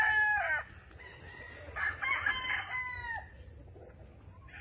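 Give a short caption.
Gamecocks (roosters) crowing over and over, with several birds calling in turn and overlapping, mixed with clucking.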